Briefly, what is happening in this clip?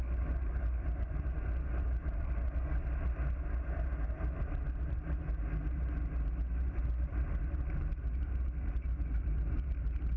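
Loud, steady wind rushing over the microphone of a handlebar-mounted GoPro on a road bike descending fast.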